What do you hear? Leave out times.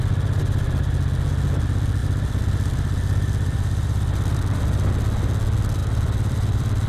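Vehicle engine running steadily at a constant pace with a strong low drone, mixed with the rush of wind and road noise of an onboard camera.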